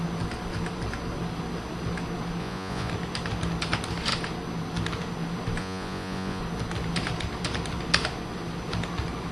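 Computer keyboard keys tapped in scattered, irregular short runs as numbers are typed, over a steady low hum.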